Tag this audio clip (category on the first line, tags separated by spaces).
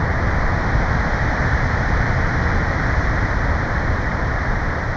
Soundscapes > Nature
field-recording nature soundscape phenological-recording alice-holt-forest meadow natural-soundscape raspberry-pi